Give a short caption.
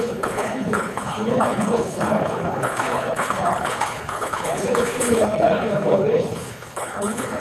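Table tennis ball making repeated sharp clicks as it is struck by the paddles and bounces on the table, at an irregular rally pace.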